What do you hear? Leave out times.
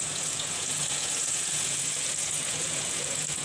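Potato lachha pakoras in gram-flour batter deep-frying in hot oil.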